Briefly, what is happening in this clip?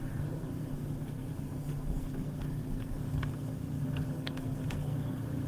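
Electric trolling motor running with a steady low hum.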